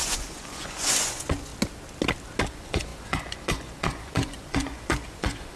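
Wood being chopped: a steady run of sharp strikes, about three a second, starting about one and a half seconds in, with two short swishes before them.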